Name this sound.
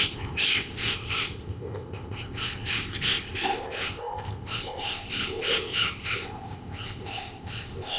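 bird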